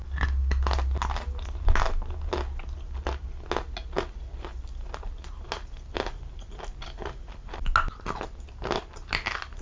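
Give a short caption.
Biting and chewing of white chalk coated in wet clay, close to a clip-on microphone.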